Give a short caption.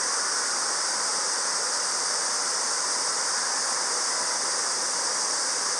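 Steady rush of water down a tube water slide as an inflatable ride tube slides through it.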